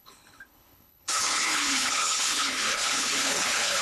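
A loud, harsh mechanical noise, like a small motor running, starts suddenly about a second in and holds steady, its pitch wavering up and down.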